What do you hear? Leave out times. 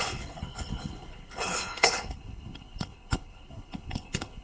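Twig fire crackling with sharp pops in a small folding metal wood stove.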